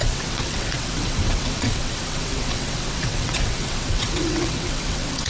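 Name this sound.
radio handling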